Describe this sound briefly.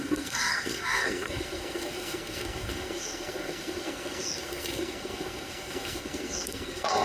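Crows cawing on and off, with small birds chirping, over sharp clicks and knocks of vegetables and star fruit being cut on a bonti blade.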